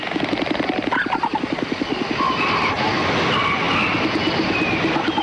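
Male Andrew's (Christmas Island) frigatebird in courtship display, clattering its bill in fast rattling runs that come and go. Thin falling whistles sound over the rattle.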